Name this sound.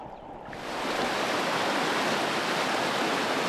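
river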